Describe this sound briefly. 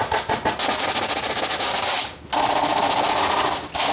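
Power tools running in a woodworking shop.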